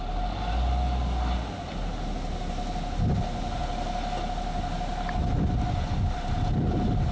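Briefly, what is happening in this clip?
Snowplow dump truck's engine running as the plow pushes snow.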